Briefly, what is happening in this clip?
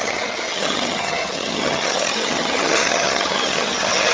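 Electric hand mixer running, its beaters working through a thick batter of pumpkin puree and softened cream cheese in a glass bowl.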